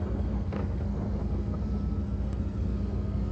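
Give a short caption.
Steady low engine rumble.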